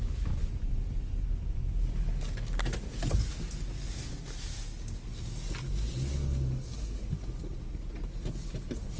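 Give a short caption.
Car driving slowly, heard from inside the cabin: a steady low engine and road rumble, with scattered light clicks and rattles throughout.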